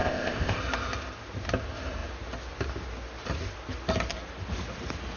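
Handling noise from a camera being moved and set down: a low rumble with scattered light clicks and taps at uneven intervals.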